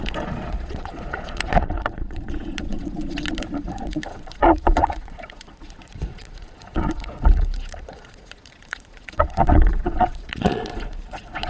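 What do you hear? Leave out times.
Muffled underwater noise picked up by an action camera in a waterproof housing during a breath-hold spearfishing dive: irregular knocks and rushes of water.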